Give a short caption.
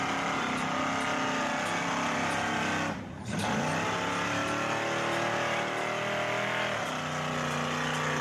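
Engine of a big-tyred off-road mud vehicle revving hard under load as it churns through deep mud.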